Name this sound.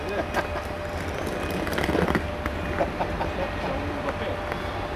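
electric locomotive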